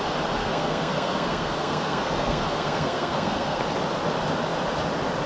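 Creek water rushing over rocks in a small cascade: a steady, even rush.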